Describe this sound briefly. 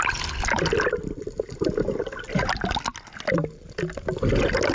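Underwater water noise from a diving camera.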